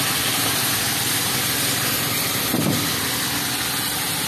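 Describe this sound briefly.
Shark meat with oyster sauce sizzling in hot oil in a wok.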